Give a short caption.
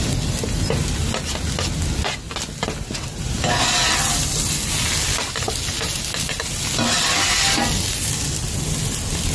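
Metal spatula clacking and scraping across the steel top of a 17-inch Blackstone griddle while potato hash sizzles, with many sharp taps.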